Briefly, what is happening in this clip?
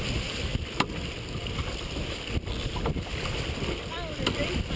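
Steady rush of water and spray along the hull of a Merit 25 sailboat heeled over and sailing upwind, with wind buffeting the microphone as a heavy low rumble.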